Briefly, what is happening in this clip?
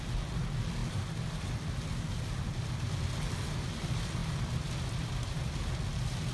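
Heavy cloudburst rain drumming steadily on a car's roof and windshield, heard from inside the cabin over the car's steady low rumble.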